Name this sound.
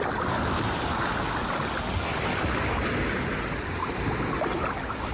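ocean waves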